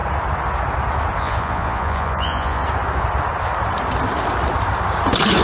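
Mountain bike landing off a dirt jump and rolling past close by, about five and a half seconds in: a sudden loud clatter of the bike and its tyres on loose dirt, trailing off in a few smaller rattles. Before it, only a steady outdoor hiss with a few faint bird chirps.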